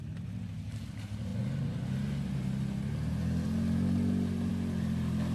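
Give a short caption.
Can-Am ATV engine revving hard as the quad ploughs through deep mud, the revs rising and falling repeatedly.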